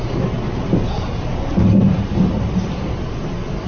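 Low, muffled rumbling room noise with a few dull thumps, the loudest about two seconds in.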